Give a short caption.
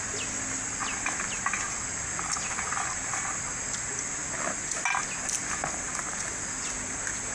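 Tropical forest ambience: a steady high-pitched insect drone.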